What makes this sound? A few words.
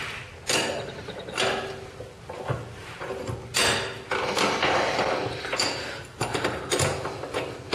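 lathe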